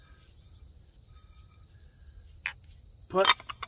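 A steady, high-pitched insect drone in grass, with one sharp click about two and a half seconds in.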